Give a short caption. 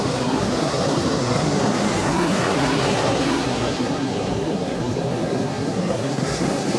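Ocean surf breaking and washing up a sandy beach.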